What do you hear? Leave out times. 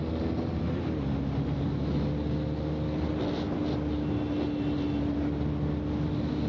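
KTM RC 390's single-cylinder engine running hard at highway speed, around 110 km/h.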